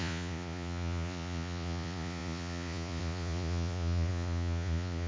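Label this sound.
motorcycle engine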